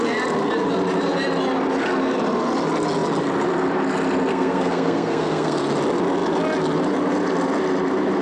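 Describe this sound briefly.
A field of NASCAR stock cars racing around an oval at speed, their V8 engines running continuously, with several cars sweeping past so the engine pitch falls as each goes by.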